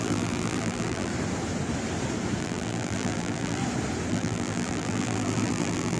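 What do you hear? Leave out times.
Floodwater from heavy rain rushing as a torrent down a concrete channel, a steady, loud rush of water.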